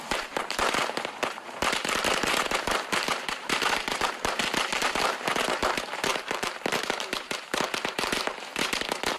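A string of firecrackers going off in rapid, sharp cracks, many a second, growing thicker about one and a half seconds in.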